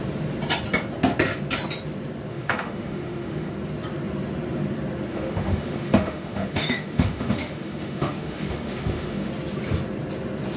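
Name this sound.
simmering sauce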